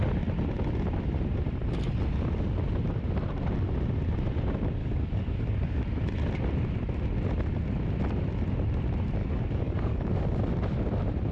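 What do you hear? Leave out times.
Wind rushing over the microphone of a camera on a racing bicycle at about 30 mph, a loud, steady rumble.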